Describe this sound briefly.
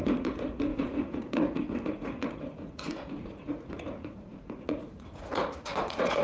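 Dry white chalk topped with dark flakes being bitten and chewed close to the microphone: crisp crunching and crackling throughout.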